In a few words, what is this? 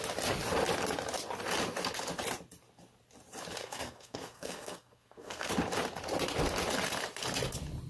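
wrapping paper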